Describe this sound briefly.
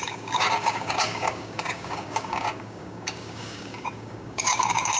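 Light metallic clinks and taps, some ringing briefly, as stainless steel exhaust tubing is handled and offered up into place against the other pipes.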